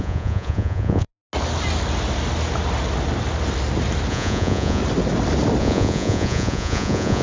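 Fishing boat running at speed: wind buffeting the microphone and water rushing and splashing along the hull over a steady low rumble. The sound cuts out for a moment about a second in.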